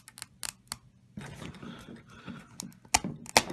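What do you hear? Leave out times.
Cable cutters squeezing through PTFE-lined, double stainless-braided -6 AN hose.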